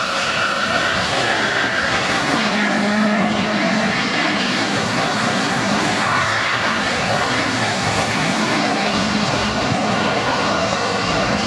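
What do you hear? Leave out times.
Jet airliner engines running loudly.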